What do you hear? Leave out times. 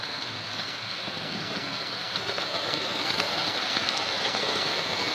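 Hornby OO-gauge Coronation Scot model trains running round the layout: a steady rattling hiss of small wheels on the track and the locomotive motors.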